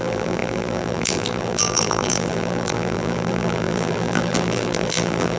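Small hard clicks and clinks of a plastic phone cover and a spudger being handled on a partly disassembled smartphone. There is a sharp click about a second in, a quick cluster of clicks around two seconds, and a few lighter taps later, over a faint steady hum.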